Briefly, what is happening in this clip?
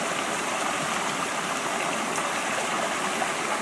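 Shallow rocky stream flowing, a steady rush and babble of water, with a few light clicks scattered through it.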